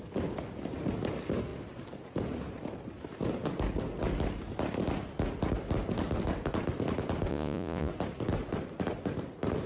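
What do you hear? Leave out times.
Consumer fireworks going off in a dense barrage.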